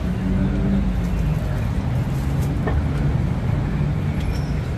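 Road traffic on a city street: motor vehicle engines running and passing, a steady low-pitched hum with a drifting engine tone, and a few light clicks.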